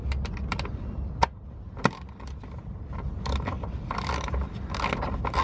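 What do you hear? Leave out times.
Ratchet wrench clicking in short runs as the bolt on the fuel filter's mounting bracket is tightened, with a few sharp metallic clicks and knocks. A steady low hum runs underneath.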